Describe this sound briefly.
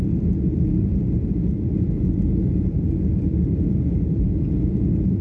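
Steady low rumble of an airliner's jet engines and rushing airflow heard from inside the passenger cabin in flight, unchanging throughout.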